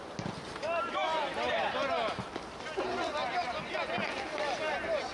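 Footballers shouting and calling to each other across an outdoor pitch, with a few sharp thuds of the ball being kicked, the clearest about half a second in.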